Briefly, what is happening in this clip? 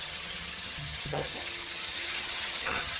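Bean sprouts sizzling steadily as they stir-fry in hot oil in a non-stick wok, with a few brief scrapes of a silicone spatula against the pan.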